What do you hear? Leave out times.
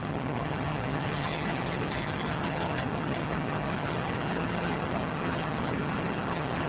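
Flatbed tow truck's engine idling steadily, a continuous low hum, with road traffic passing and a few brief higher-pitched noises now and then.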